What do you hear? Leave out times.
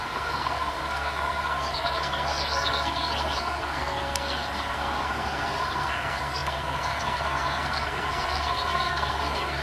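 Steam-hauled heritage train (locomotive 477.043 with a T458 diesel) running in the distance: a steady low rumble with a faint mid-pitched drone.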